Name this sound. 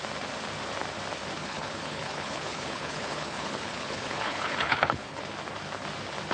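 knocking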